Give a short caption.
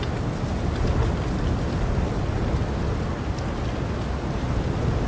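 Steady rain falling: a dense, even hiss of rain with a few separate drop ticks standing out.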